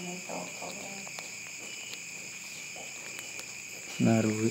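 Crickets chirring steadily and high-pitched in the background, with faint rustling of cloth. Near the end comes one short, low voice-like sound.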